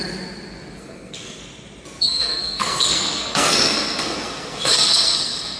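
Badminton rally: three sharp racket hits on the shuttlecock, roughly a second and a half apart, each followed by a brief high ringing tone.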